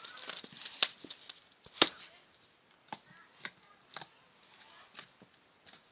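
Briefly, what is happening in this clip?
Purple slime being squished and poked by hand, giving irregular sharp wet clicks and pops.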